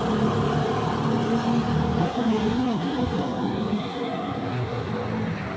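An engine running steadily: a low hum with a few held tones that eases off a little about four seconds in.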